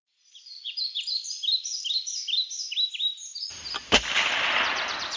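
Songbirds chirping in quick, repeated downward-sweeping notes. About three and a half seconds in, a rushing whoosh rises into a single sharp gunshot, the loudest sound, followed by a noisy tail that fades out.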